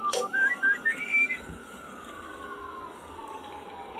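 An emergency-vehicle siren wailing, its pitch sliding slowly down and back up. There is a sharp click about a third of a second in and a few short high chirps in the first second and a half.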